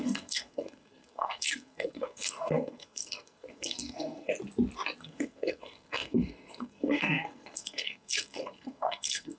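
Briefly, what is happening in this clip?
Close-up eating sounds of a person chewing saucy sweet and sour chicken and rice, with frequent short, wet mouth smacks and clicks at an irregular pace.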